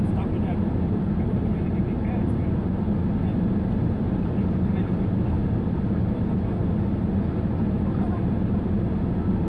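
Steady low rumble of a car idling while parked, heard from inside the cabin.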